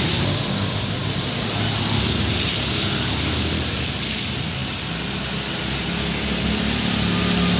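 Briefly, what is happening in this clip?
Steady hiss of heavy rain and tyre spray on a wet road, with motor scooters and other vehicles passing, their engines swelling and fading.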